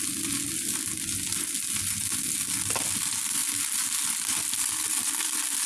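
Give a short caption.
Thin neer dosa rice batter sizzling in oil in a hot non-stick frying pan: a steady fine hiss with light crackling that grows slightly louder as the lacy crepe sets.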